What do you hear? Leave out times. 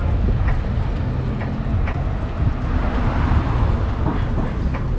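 Street noise from a moving bicycle: a steady low rumble of wind and road on the action-camera microphone, with scattered small clicks and rattles.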